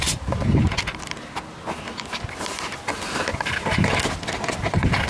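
Footsteps and rustling on dry grass and fallen leaves, with scattered irregular clicks and crackles.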